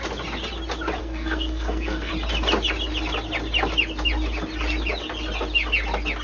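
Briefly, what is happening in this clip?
Domestic chickens clucking continuously, many short calls overlapping.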